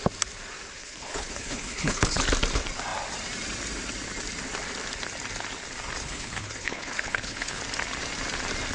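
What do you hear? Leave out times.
Mountain e-bike ridden with its motor switched off over a leaf-covered dirt trail: tyres rolling on the rough ground with frequent rattles and knocks from the bike over bumps, under a constant low rumble.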